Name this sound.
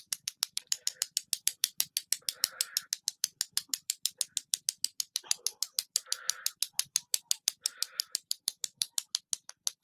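paintbrush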